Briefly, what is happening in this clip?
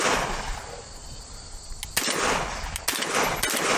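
Benelli M4 semi-automatic 12-gauge shotgun firing about ten shots in quick, irregular succession, each blast trailed by a short echo.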